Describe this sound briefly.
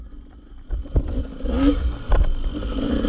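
Dirt bike engine revving up and down as it is ridden along a rough trail, its pitch rising and falling with the throttle.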